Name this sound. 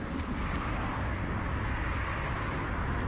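wind noise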